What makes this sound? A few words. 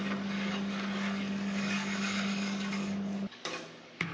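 circular saw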